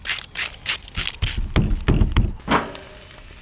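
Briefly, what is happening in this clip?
Raw chicken breasts being handled and seasoned by hand on a table: soft thumps and rubbing.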